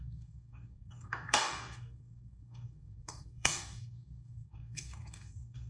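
Eggs being cracked over a bowl of raw chicken pieces: two sharp knocks about two seconds apart, the second as an egg is struck open, with small clicks of shell handling between them.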